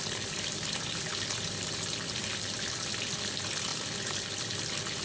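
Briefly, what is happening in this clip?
KitchenAid top-load washing machine filling: water runs into the tub with a steady hiss as the level rises over the clothes.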